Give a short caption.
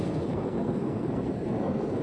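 Steady rumble and rush of a Vivalto double-deck passenger train running along the line, heard inside the carriage on the upper deck.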